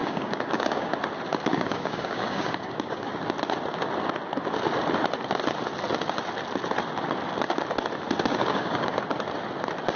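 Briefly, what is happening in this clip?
Many fireworks and firecrackers going off at once: a dense, unbroken din of overlapping bangs and crackling.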